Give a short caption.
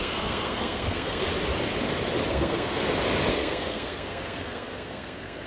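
Small surf breaking and washing up a sandy beach.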